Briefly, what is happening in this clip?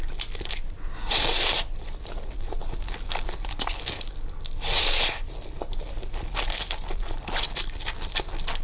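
Close-miked eating: a person biting, crunching and chewing fried skewer food and spicy instant noodles. Short wet crackles run throughout, with a few louder crunchy bursts.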